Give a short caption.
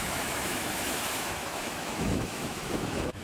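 Sea waves breaking and washing around rocks onto a sandy shore.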